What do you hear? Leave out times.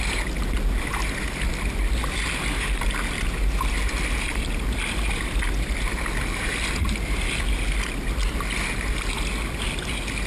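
Sea kayak being paddled through choppy water: paddle blades dipping and splashing and water slapping against the hull, over a steady low rumble, with a couple of sharp knocks.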